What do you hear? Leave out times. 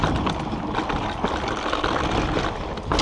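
Mountain bike descending a dirt and gravel singletrack: tyres running over the rough ground, the frame and parts rattling with frequent knocks over bumps, and wind rushing over the microphone.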